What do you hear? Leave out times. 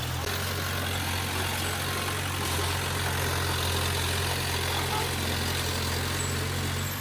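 Bulldozer's heavy diesel engine running, its pitch and loudness shifting several times as the load changes.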